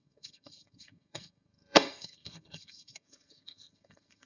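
A stack of trading cards being handled and flicked through: small clicks and slides of card on card, with one sharp knock about two seconds in.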